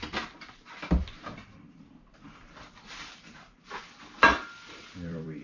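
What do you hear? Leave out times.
Drinkware being handled, with repeated short clinks and knocks of cups and tumblers against each other and the table.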